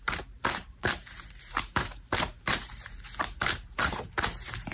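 Deck of oracle cards being handled and shuffled by hand: a run of soft, irregular taps and clicks, about three a second.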